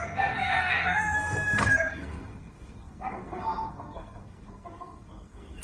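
A rooster crowing once: a loud held call of about two seconds, followed by a fainter call about three seconds in. A short sharp click near the end.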